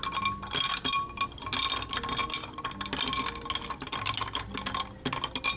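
Long spoon stirring ice cubes in a tall drinking glass: quick, irregular clinks against the ice and the glass, each leaving a short glassy ring, with a brief pause near the end.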